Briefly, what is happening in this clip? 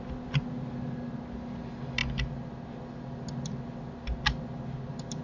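Computer mouse and keyboard clicks, many short scattered clicks, some in quick pairs, over a low steady hum.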